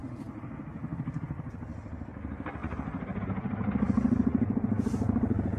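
Military helicopter flying overhead, its rotor beating in a fast, steady low chop that grows louder about halfway through as it comes closer.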